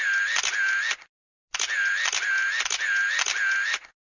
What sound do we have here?
camera shutter nikon dslr